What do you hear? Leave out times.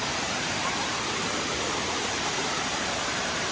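Tirathgarh waterfall: a steady, even rush of falling water.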